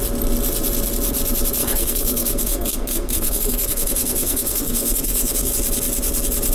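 A small bristle brush scrubbing back and forth across the metal pins of an ECL82 vacuum tube, making a rapid scratchy rasping. The pins are being cleaned of dirt so they make good contact in the tester socket.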